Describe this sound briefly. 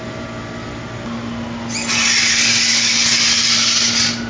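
Electric motor and gears of a Vaterra Slickrock RC rock crawler whining in repeated bursts of throttle as it drives over tile.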